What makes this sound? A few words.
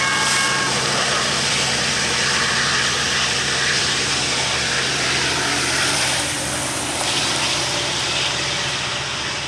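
freight train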